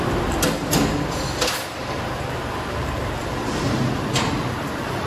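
Steel extension springs clinking against each other as they are hooked together and handled, a few sharp metallic clinks over a steady background hum.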